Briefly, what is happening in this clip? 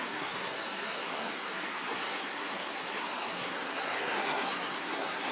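Creek water flowing steadily over a shallow, rocky riffle.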